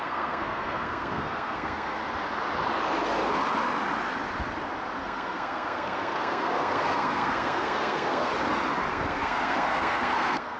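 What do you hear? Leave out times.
Armoured police Land Rovers driving past in a convoy.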